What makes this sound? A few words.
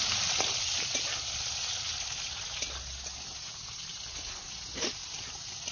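frying food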